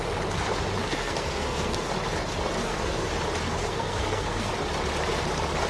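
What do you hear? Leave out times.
Water gushing from a large fill hose into a swimming pool: a steady rushing splash that holds at one level.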